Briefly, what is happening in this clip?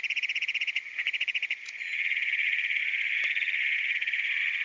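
A chorus of Great Plains toads calling, a deafening roar of long, rapid, buzzing trills that overlap continuously.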